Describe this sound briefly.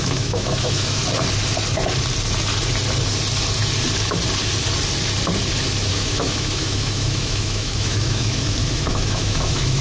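Guar beans (cluster beans) sizzling in hot oil and garlic in an aluminium pot while a wooden spoon stirs them.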